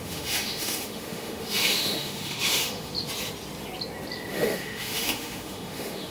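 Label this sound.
scythe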